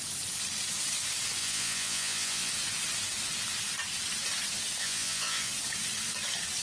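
Cut squid sizzling steadily as it fries in hot oil in a metal wok. From about three and a half seconds in, a metal spatula stirring it scrapes and taps against the wok a few times.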